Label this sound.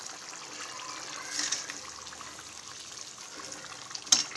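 simmering gravy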